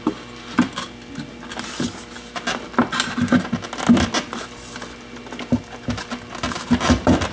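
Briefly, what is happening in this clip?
A hand file worked rapidly back and forth in a bolt hole in a motorcycle rear fender, enlarging the misaligned hole.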